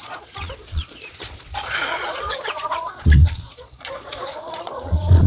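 A mixed flock of chickens clucking, with a run of hen calls about one and a half seconds in. Two low rumbles on the microphone break in, about three seconds in and, louder, near the end.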